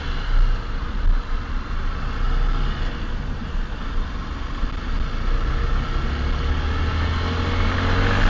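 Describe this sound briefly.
Motorcycle being ridden on the road: its engine runs under heavy wind noise on the rider's camera microphone.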